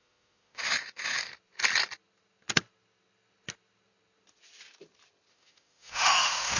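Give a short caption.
Lego Technic plastic parts rustling and clicking into place, with a few short scrapes and two sharp clicks.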